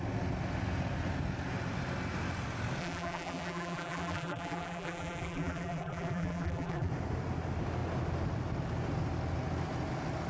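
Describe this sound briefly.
Old farm tractor engines running as a line of tractors drives past one after another, a steady low engine note over road noise.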